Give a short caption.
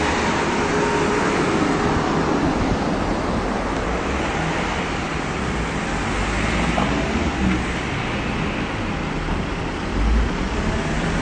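Steady city street traffic noise, with vehicles passing and the sound swelling and easing as they go by.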